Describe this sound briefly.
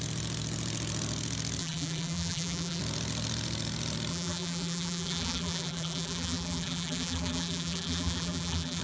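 Supercharged dragster engine running at a steady idle, close by.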